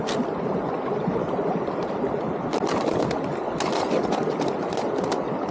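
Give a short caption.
Hiking boots crunching on snow and ice along a frozen creek edge, in irregular careful steps.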